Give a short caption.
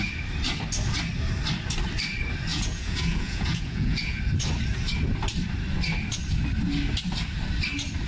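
Steam-hauled train rolling slowly past close by: a steady low rumble with a quick, even run of sharp clicks and knocks from the wheels over rail joints, and short faint squeals.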